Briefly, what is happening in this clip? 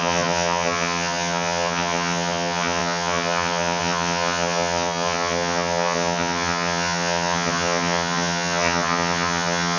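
Eurocopter BK 117 twin-turbine rescue helicopter running on the ground with its main and tail rotors turning: a steady, loud mix of turbine whine and rotor sound.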